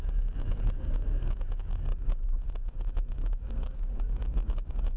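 Inside a moving car heard through a dashcam: a loud, steady low rumble of engine and road, broken by frequent short knocks and rattles.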